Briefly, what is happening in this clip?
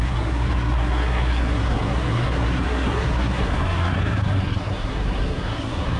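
Motor scooter riding along city streets.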